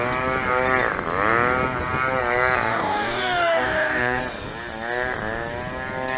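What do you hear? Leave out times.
Electric RC model of the Rare Bear racer on a 6S battery.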